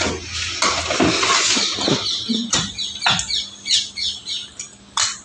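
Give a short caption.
Screws being undone with a screwdriver from the back of an IFB front-load washing machine's top cover.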